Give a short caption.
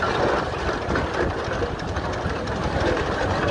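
Old steam road roller running, a steady mechanical rumble and rapid clatter from its engine and gear, with a few sharp clicks.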